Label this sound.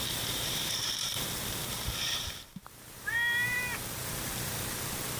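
animal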